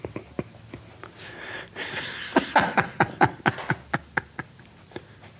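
Pencil drawing on a spiral sketchpad: a run of short scratchy strokes and light taps of the graphite on the paper, busiest and loudest about two and a half seconds in.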